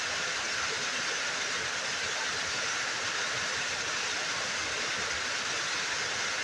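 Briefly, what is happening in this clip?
Small waterfall pouring steadily over a rock ledge and splashing into a pool below.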